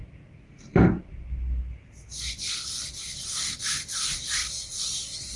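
A single knock about half a second in, then a floured hand rubbing flour along a wooden rolling pin: a dry hissing scrape in quick strokes, about three or four a second.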